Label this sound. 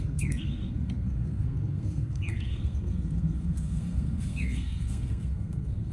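bird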